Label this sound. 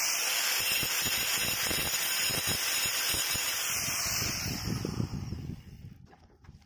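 angle grinder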